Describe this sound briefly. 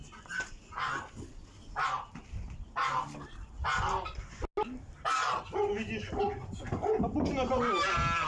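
Domestic poultry calling.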